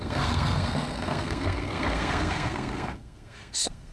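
Old Hornby HST power car's original ringfield motor running the model locomotive along the track, a steady mechanical run that stops about three seconds in as the loco comes to a halt. Unserviced for some 10 to 15 years, it runs a little on the rough side but is fairly quiet for a ringfield motor.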